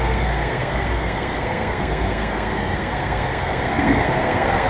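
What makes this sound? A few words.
workshop ambience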